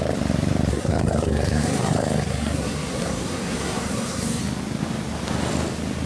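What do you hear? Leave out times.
Kitten purring close to the microphone while being stroked, a steady low rumble.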